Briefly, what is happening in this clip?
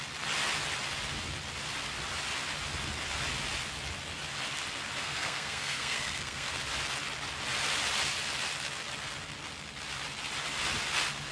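Heavy rain falling on a clear plastic umbrella overhead: a dense, steady hiss that swells briefly several times, over a low steady rumble.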